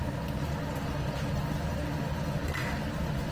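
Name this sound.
stove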